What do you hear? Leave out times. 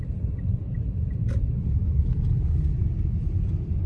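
Steady low rumble of a car's engine and tyres on a snowy road, heard from inside the cabin, with a couple of brief clicks.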